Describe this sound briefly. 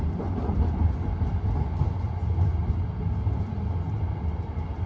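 Kraków tram running along its rails, heard from inside the car.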